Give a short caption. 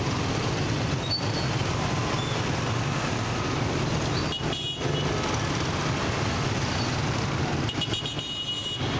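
Dense motorbike and car traffic heard from the back of a moving motorbike: many small engines running steadily close by, with a short horn beep now and then.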